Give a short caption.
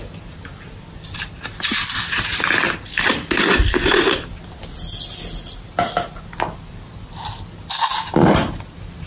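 Soft modelling clay and glossy slime being handled close up: sticky crackling and tearing as the clay is pulled apart and pressed into the slime. It comes in several separate bursts.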